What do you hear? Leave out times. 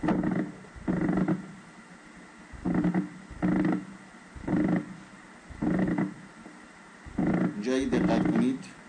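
EMG loudspeaker sound of myokymic discharges.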